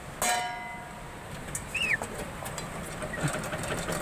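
Metal pan of a dial weighing scale clanging once about half a second in, ringing briefly as it dies away. Around two seconds in, a chicken gives a single short falling peep, with light clicks and rustling besides.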